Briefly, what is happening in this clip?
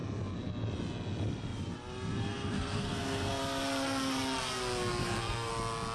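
Engine and propeller of a radio-controlled Yak 54 model airplane droning in flight.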